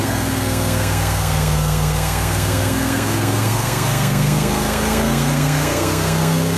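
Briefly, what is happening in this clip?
GM LS 408 stroker V8 with a Holley HiRam intake running on an engine dyno. It idles steadily.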